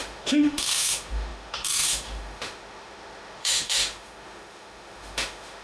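Click-type torque wrench tightening crankshaft main cap bolts to 70 ft-lb: bursts of ratcheting as the handle is pulled and swung back, then a few sharp clicks in the second half as the wrench breaks over at its setting.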